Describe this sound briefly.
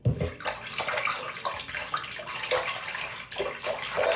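A hand swishing and splashing through a sink full of soapy water.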